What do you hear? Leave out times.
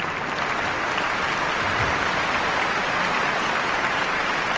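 Large concert-hall audience applauding.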